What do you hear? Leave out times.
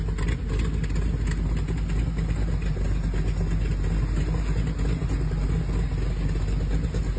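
Exposed carbureted V8 of a hot rod coupe running loud with light revving, the car moving off.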